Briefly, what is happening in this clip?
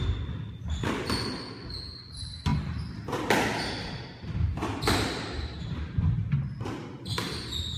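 A squash rally.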